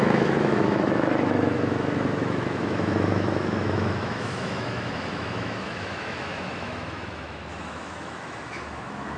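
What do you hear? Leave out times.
Scania 143 truck's V8 diesel engine pulling away and accelerating, its note rising and falling with the gear changes as it drives past.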